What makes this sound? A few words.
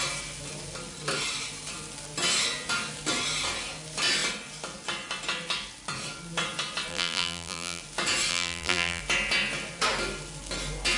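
griddle frying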